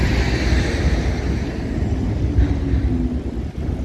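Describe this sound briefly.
Street traffic: a passing coach's engine and tyres pulling away.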